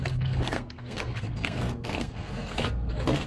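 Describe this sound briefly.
Adhesive vinyl advertising sticker being peeled off a car's painted door panel: crackling, tearing and scraping in spells separated by short pauses, with a low hum coming and going underneath.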